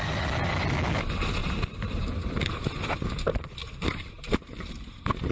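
Airliner jet engine exhaust blast rushing steadily. About a second in, it breaks into a jumble of knocks and bangs as a car tumbles over, heard from inside the car.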